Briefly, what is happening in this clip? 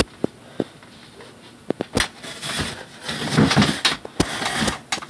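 Wooden chair being handled and moved about on the floor: irregular light knocks and clicks.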